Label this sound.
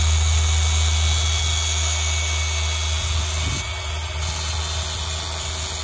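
car polisher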